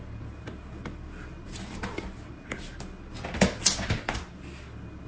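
Light clicks and taps from a cat moving about on a hardwood floor, clustering between about one and a half and four seconds in, over a steady low hum.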